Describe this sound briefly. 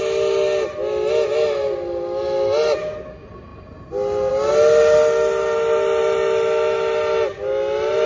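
Steam locomotive chime whistles sounding a chord in four long blasts in a row.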